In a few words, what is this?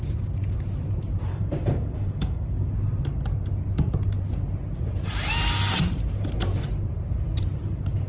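electric screwdriver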